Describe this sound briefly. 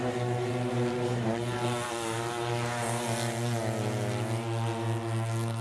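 Mini speedway motorcycles racing, their engines running hard without a break, the pitch rising and falling as the riders go round the bends and down the straights.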